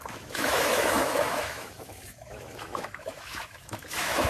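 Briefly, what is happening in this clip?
Shallow muddy water splashing as a plastic bowl is scooped through it and the water flung out, bailing a pool.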